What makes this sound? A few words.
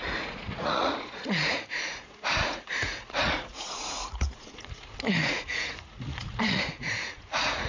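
breathing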